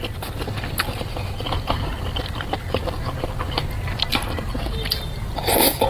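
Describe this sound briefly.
Close-miked eating of instant cup ramen noodles: chewing and small wet mouth clicks throughout.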